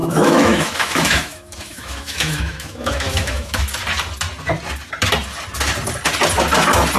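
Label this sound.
dog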